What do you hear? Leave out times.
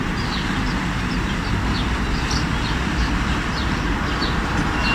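Many short, high bird chirps scattered over a steady, faint background hum of outdoor ambience.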